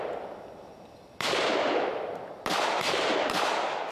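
AK-pattern rifle fired in single shots, about five in all at irregular spacing, each crack followed by a long echoing decay.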